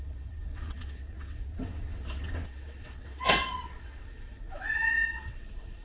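A cat meowing twice: a short meow about three and a half seconds in, then a longer one about a second later.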